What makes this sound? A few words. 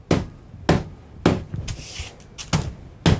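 saucepan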